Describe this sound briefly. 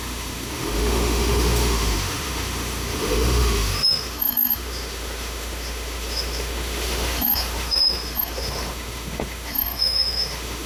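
Ford Endeavour SUV crawling over a rocky, muddy off-road trail: the engine runs low and steady while stones click and crunch under the tyres.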